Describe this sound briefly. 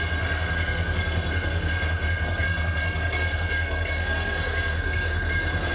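CN diesel freight locomotives rolling slowly past close by, their engines giving a loud, steady low drone with a constant high whine on top, mixed with the noise of wheels on the rails.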